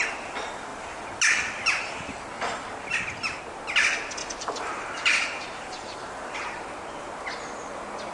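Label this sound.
crow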